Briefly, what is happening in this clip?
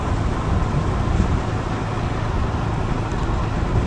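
Gilera Fuoco three-wheeled scooter riding along, its engine running steadily under road and wind noise, with a few brief louder rushes of air.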